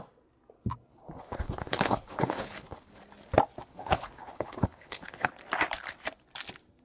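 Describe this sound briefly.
Trading-card box and a foil card pack handled and torn open by hand: irregular crinkling, crunching and tearing with sharp clicks.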